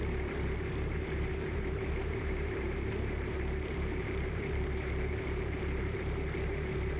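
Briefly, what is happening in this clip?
Fishing boat's engine running steadily: a loud, even low rumble with a steady hum over it.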